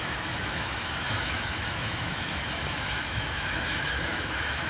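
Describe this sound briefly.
Steam locomotive at work: a steady hiss of steam with rail clatter and scattered knocks.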